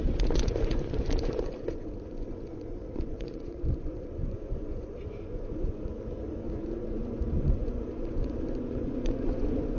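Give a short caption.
Wind noise and road rumble on a camera riding a moving vehicle.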